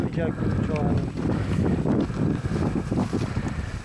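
Wind buffeting the microphone in an irregular, gusting low rumble, with a brief faint voice early on.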